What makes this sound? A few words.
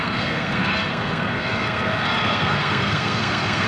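jet airliner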